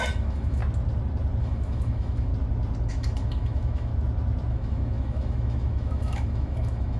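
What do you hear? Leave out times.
Thick condensed cream of chicken soup being scraped from its can and stirred into a stainless bowl with a spatula, with soft squishing sounds.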